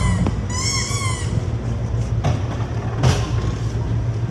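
Two short, high-pitched squeals, each rising and falling in pitch, in the first second and a half, over a low steady hum; a sharp knock about three seconds in.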